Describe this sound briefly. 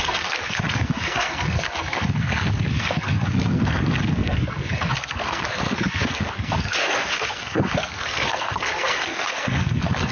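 Seawater splashing and sloshing as a long-handled scoop net is swept and plunged through the water beside a small boat.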